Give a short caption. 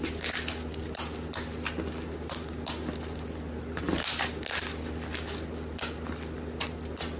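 Thick purple slime with small beads mixed in, pressed and squished by hand, giving irregular sharp crackles and pops, a few of them louder, over a faint low hum.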